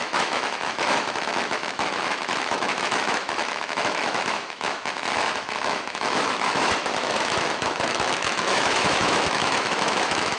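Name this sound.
firecrackers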